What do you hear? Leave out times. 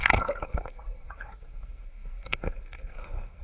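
Seawater splashing and gurgling around a waterproof camera as it moves through shallow water and dips below the surface, with a low muffled rumble and scattered sharp knocks and splashes.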